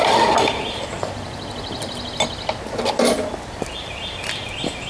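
Two pulls on the recoil starter of a Briggs & Stratton Classic push-mower engine, one at the start and one about three seconds in. The engine turns over with a whir and a sharp burst but does not catch: it has a stuck intake valve.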